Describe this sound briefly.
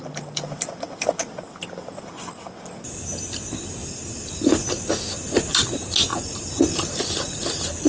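A person eating rice and chicken gizzard curry by hand: fingers mixing food on a plate and mouth chewing, heard as scattered short clicks and wet smacks.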